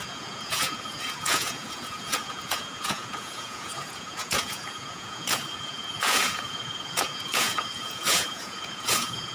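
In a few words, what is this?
insects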